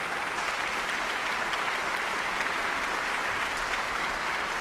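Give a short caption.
Concert audience applauding.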